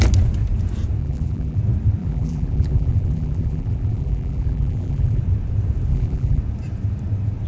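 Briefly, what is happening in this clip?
Steady low rumble of a car on the move, road and engine noise heard from inside the cabin.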